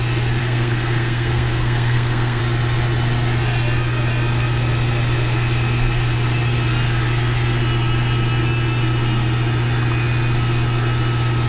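Electric toothbrush running with a steady buzzing hum while teeth are brushed.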